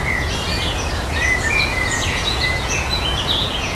The Rauenberg primary triangulation point is the starting point for the calculation of geographic coordinates of the Prussian main triangular mesh spatial reference system (Hauptdreiecksnetz). As the origin, it defines the location and orientation of the modern German triangular mesh spatial reference system in relation to the reference surface of a chosen Bessel ellipsoid.
Latitude and longitude (location) as well as the azimuth (orientation) are derived from astronomical measurements of the years 1853 and 1859.